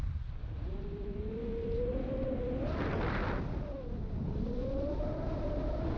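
Wind rushing over the camera microphone in paragliding flight, a steady low rumble with a whistling tone that slowly rises in pitch, twice. A brief louder hissing gust comes about halfway through.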